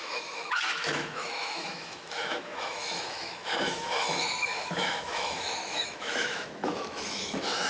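A person sliding and shuffling down a dry fibreglass water-slide tube: body and clothing rubbing, scuffing and bumping against the slide, with hard breathing from the effort. A sharp knock about half a second in is the loudest sound.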